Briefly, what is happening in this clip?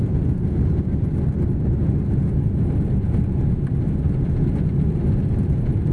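Steady, loud, deep rumble of a Boeing 777's jet engines and the aircraft rolling on the ground, heard inside the passenger cabin.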